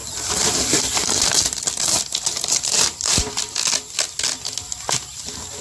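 Layers of a burnt fibreglass computer circuit board being peeled apart by hand, giving irregular crackling and tearing with a couple of sharp snaps, as the burnt board delaminates. The crackling dies away about five seconds in.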